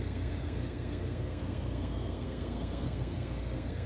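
Heavy rain coming down in a steady downpour, a constant even rush of falling water.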